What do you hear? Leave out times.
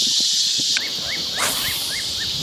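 A steady, high-pitched chorus of insects.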